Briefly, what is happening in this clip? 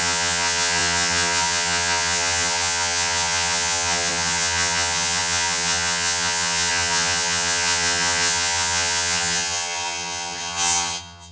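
Old metal-turning lathe running steadily, its motor and gearing giving a humming whine.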